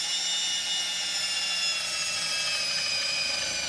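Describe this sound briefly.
Electric drill boring a mounting hole through a car's steel firewall: two short trigger blips.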